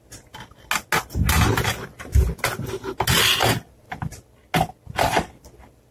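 Hands handling a plastic blood pressure monitor's case and a thin wire: a string of small clicks and taps, with a low knock about two and a half seconds in and a brief scrape soon after.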